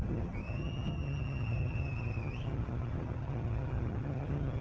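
Street procession crowd noise over a loud, steady low rumble, with voices mixed in. About half a second in, someone gives one long, steady whistle lasting about two seconds that flicks upward as it ends.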